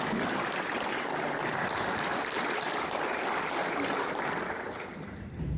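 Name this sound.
applause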